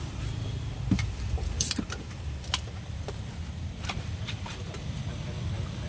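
Steady low rumble of street traffic engines, with scattered short sharp clicks and clinks.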